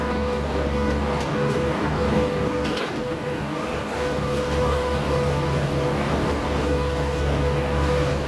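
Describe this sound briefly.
Steady drone of the M/S Söderarm passenger boat's engines and machinery while under way: a low hum with a steady higher tone running through it.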